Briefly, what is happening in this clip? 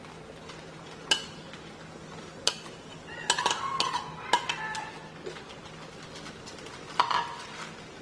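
Cooking clatter over a steady low hum and hiss from a boiling pot of soup on a gas burner.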